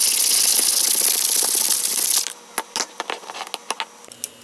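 Sandpaper rubbing on the steel of needle-nose pliers, a steady scratchy hiss as the rust is sanded off, stopping about two and a half seconds in. A few light metal clicks follow as the pliers are picked up and handled.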